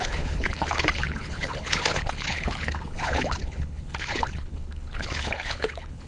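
A small striped bass thrashing and splashing at the water's surface as it is drawn in and grabbed by hand: a run of short, irregular splashes over a steady low rumble.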